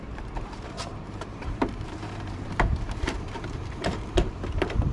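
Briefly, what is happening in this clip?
Irregular sharp clicks and knocks of plastic grille and headlight trim on a Nissan Y62 Patrol being handled and pushed into their clips by hand, over a steady low rumble.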